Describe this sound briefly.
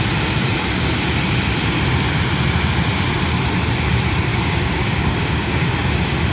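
Freight train of open-top wagons rolling past, a steady, unbroken noise of wheels running on the rails.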